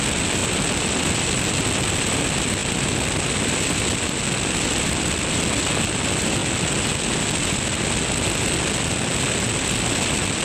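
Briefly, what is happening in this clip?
Steady in-flight noise of a Tecnam P2002 Sierra light aircraft: wind rushing over a camera mounted under the wing, mixed with the engine and propeller running at a constant cruise setting. A thin high whine sits over it.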